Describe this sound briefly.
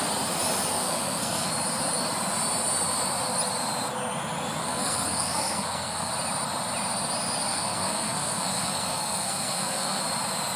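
Parrot AR.Drone 2.0 quadcopter flying: a high motor-and-propeller whine whose pitch keeps rising and falling as it manoeuvres, over a steady hiss.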